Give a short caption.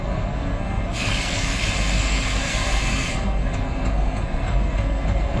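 Diesel locomotive running steadily as it moves slowly with its train, a deep engine rumble.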